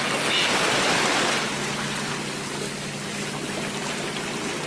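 Small ocean waves washing and breaking over jetty rocks, a steady rush of surf that swells louder about half a second in, with a faint low steady hum beneath it.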